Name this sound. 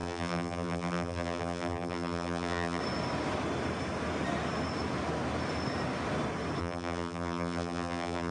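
train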